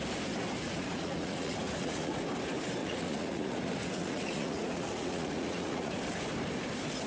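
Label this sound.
freight train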